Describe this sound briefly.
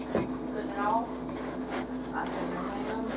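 Wooden spoon stirring thick, sticky pizza dough in a glass mixing bowl.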